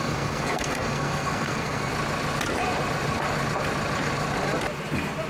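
A motor vehicle engine running steadily, with a few sharp knocks about half a second in, near the middle and about four and a half seconds in.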